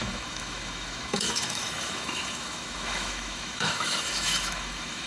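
Cabbage and sausage sizzling faintly in a stainless steel skillet, with two sharp clinks of a spoon against the pan, one about one and a half seconds in and a louder one near four seconds as the stirring begins.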